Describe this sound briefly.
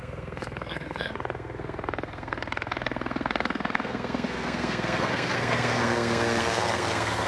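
Helicopter flying low overhead.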